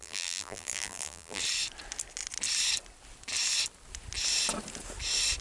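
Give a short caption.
Fly line being stripped in by hand through the rod rings while a hooked brown trout is brought to the boat.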